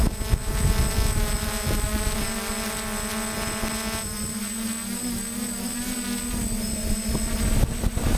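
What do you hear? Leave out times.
Hexacopter drone's electric motors and propellers running steadily, heard through its onboard camera's microphone.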